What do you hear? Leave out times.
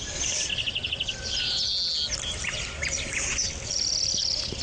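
Small songbirds singing.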